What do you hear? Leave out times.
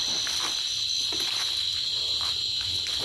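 Crickets and other night insects trilling in a steady high chorus.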